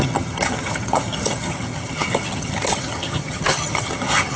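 Cardboard knife box being opened by hand: scattered light clicks, taps and scrapes as the tuck-in end flap is worked open, with one sharper click a little past halfway.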